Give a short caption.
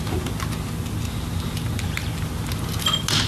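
Plastic snap clips and adhesive of a Lenovo ThinkPad T470's display bezel clicking and crackling loose as the bezel is pried off the LCD panel by hand.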